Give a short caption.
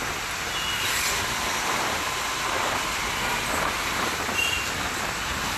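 Steady road traffic noise heard from a moving motorcycle in city traffic.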